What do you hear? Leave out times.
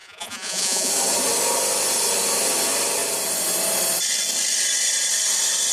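Small benchtop bandsaw cutting through a thin aluminium sheet.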